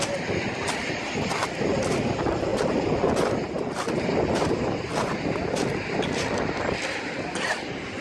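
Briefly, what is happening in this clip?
Wind buffeting the microphone of a handheld camera.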